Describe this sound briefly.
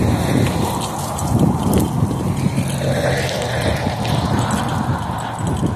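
Footsteps of a person walking on a paved path, mixed with rustling and handling noise from a hand-held phone.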